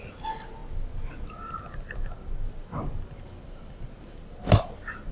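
Mostly quiet, with faint scattered small clicks and then one sharp computer click near the end, from the lecturer working his computer.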